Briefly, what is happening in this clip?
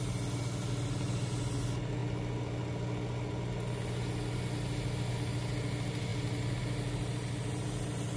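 Work Sharp Ken Onion sharpener with its blade grinding attachment running steadily at slow speed, a constant motor hum.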